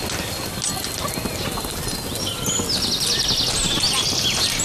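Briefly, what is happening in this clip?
Horses' hooves clopping in irregular, scattered knocks, as horses move about.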